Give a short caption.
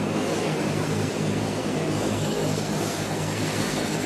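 Airplane engine running steadily with an even engine hum under a broad roar.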